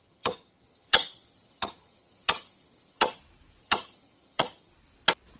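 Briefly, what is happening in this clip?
Bamboo being chopped by hand.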